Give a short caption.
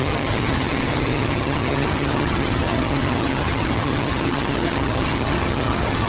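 Steady rumble and rush aboard a moving tour boat: the low drone of the engine with the churn of the wake and wind on the microphone.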